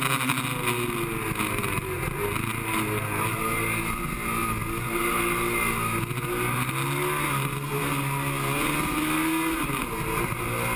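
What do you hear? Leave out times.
Sport motorcycle engine at high revs on a race track, heard close up from an onboard camera mounted on the bike. Its pitch climbs as the bike accelerates and drops back several times as it slows for the corners.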